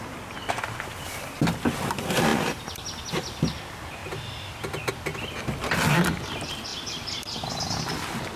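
A sharp knock about one and a half seconds in, then a couple of brief rustling scuffs as someone moves about in a utility vehicle's cab. Birds chirp faintly in the background, and no engine runs.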